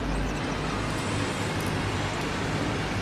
Soundscapes > Urban
20251024 EMAV Cars Nature Birds Nice Energetic
Birds, Cars, Energetic, Nature, Nice